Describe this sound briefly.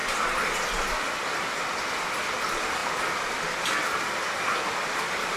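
Light, steady rain falling: an even hiss with scattered faint ticks of drops.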